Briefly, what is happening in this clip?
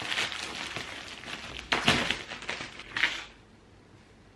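Clear plastic wrapping crinkling and rustling as it is pulled off a wooden bed tray, in several bursts.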